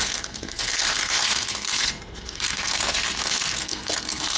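Clear plastic packaging crinkling as it is handled: the film over a diamond-painting canvas and small plastic bags of crystal drills. The crinkling is irregular and pauses briefly a little after one and a half seconds in.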